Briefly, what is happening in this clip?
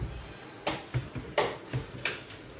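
Hands working thin oiled dough sheets on a wooden board and a tray: a handful of light knocks and taps.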